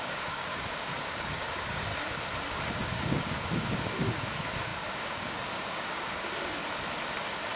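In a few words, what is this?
bird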